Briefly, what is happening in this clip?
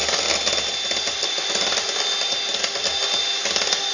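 Electric hand mixer running, its twin wire beaters whipping a coffee, sugar and hot-water mixture into thick dalgona foam.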